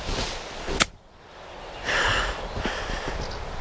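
A 58° wedge striking a golf ball on a chip shot: one sharp click about a second in, over a steady low rumble.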